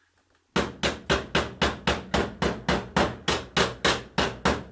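Hand hammer striking sheet steel on a car's sill panel, a steady run of sharp blows about three a second, starting about half a second in.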